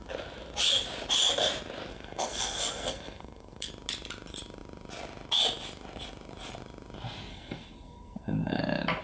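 A metal dip pen scratching across paper in a few short, separate strokes as letters are drawn in ink.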